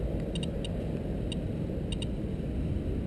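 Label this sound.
Geiger counter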